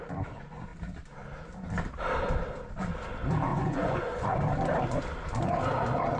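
Pig-hunting bay dogs barking repeatedly, holding a wild boar bailed up.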